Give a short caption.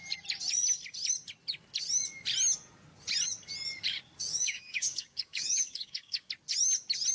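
Small songbird calls from a bird-lure (pikat) recording of ciblek (bar-winged prinia) and sunbird.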